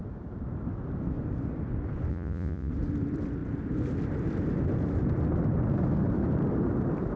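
Loud, steady low rumble of wind buffeting the microphone on an open boat deck.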